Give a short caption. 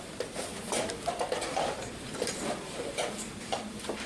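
Wooden chess pieces being set down on boards and chess clocks being pressed in a tournament hall: a steady scatter of irregular sharp clicks and knocks from many boards at once.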